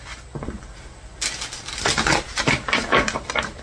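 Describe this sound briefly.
Tarot cards being shuffled by hand.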